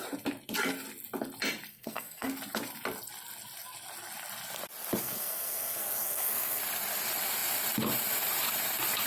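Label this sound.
stirring pan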